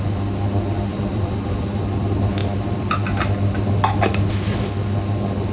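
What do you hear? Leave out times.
Steady low electrical hum of a kitchen appliance.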